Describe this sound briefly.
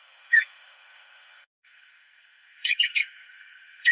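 Green woodpecker calling.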